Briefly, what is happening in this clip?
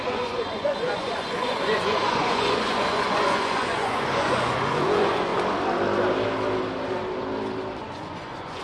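A car driving past on the street.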